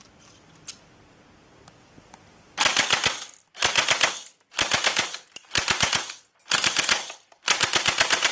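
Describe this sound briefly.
Homemade airsoft turret built around an electric G36 gearbox, firing 6 mm BBs on full auto.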